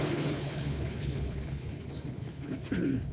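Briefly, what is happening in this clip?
A motor vehicle engine running past, a steady low hum whose pitch wavers up and down.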